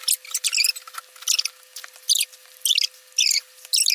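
Chewing on a crispy breaded chicken sandwich close to the microphone: short crackly mouth noises, about one to two a second, over a faint steady hum.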